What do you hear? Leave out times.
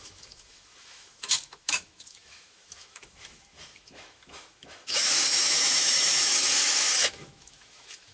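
An electric drill driving a right-angled tool-post drill head, spot-drilling equally spaced holes into the face of work in a lathe chuck.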